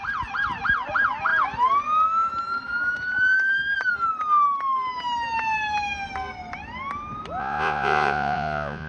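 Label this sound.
siren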